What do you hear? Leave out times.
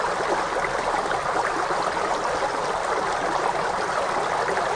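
Flowing river water, a steady rush with no pauses or changes.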